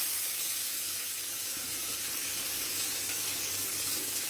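Freshly chopped onions, curry leaves, green chilli and coriander sizzling steadily in hot oil in a kadai, just after being tipped into the pan to sauté.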